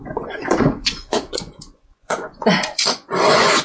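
Trading cards and a cardboard hobby box being handled on a table: a few light taps and knocks, then a short rustle a little after three seconds in.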